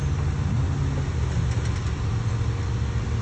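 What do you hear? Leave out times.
Off-road vehicle's engine running steadily at low speed, a continuous low rumble.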